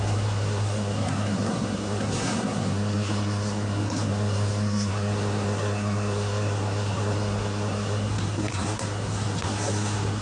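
Steady low hum of running kitchen machinery, with a second, higher steady tone over most of the stretch. A few light clicks and taps come near the end.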